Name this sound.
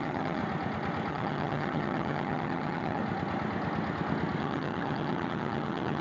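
rice mill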